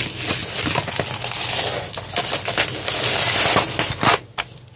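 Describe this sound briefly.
Clear plastic film wrapping being torn open and peeled off a tray of colored pencils in a metal tin. A few scattered clicks and rustles come first.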